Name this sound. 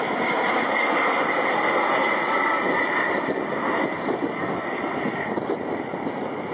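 jet airliner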